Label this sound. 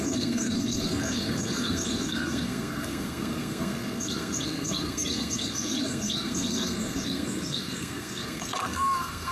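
songbird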